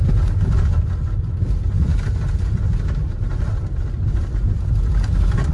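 Off-road vehicle driving over dirt, heard from on board: a steady low rumble of engine and tyres.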